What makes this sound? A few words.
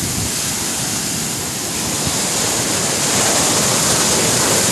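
ocean waves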